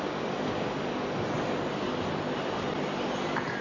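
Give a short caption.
Electric radio-controlled race cars running laps on an indoor track: a steady wash of motor and tyre noise over a constant hum, with a few sharp knocks.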